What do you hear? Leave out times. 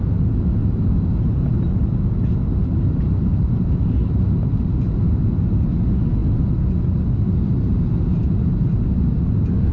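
Airbus A330-200 cabin noise at the window during landing: a steady low rumble of engines and airflow.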